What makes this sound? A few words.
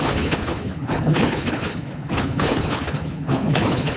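wire netting machine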